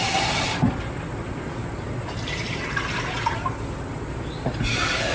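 Kitchen faucet running water into a cup, then shut off about half a second in with a knock. After that, water splashes in short pours from the cup into the pressure cooker's inner pot.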